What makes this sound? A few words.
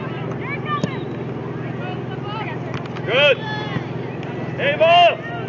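shouting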